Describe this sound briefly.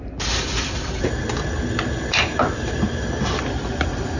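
Kitchen clatter as sliced rice cakes are tipped from a plastic bowl into a pot on the stove: scattered light clicks and knocks.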